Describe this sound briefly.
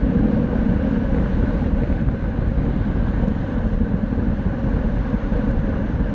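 Steady wind rushing over a bicycle-mounted camera's microphone at racing speed, about 29 mph, mixed with road and tyre noise, continuous and loud throughout.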